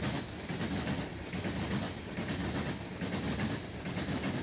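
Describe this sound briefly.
Freight train of tank cars rolling past, the wheels clacking over rail joints in a steady, rhythmic clickety-clack.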